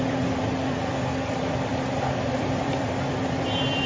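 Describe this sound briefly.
Samsung inverter refrigerator's compressor running with a steady hum while refrigerant gas is being charged into the system.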